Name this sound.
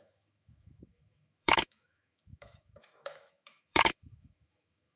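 click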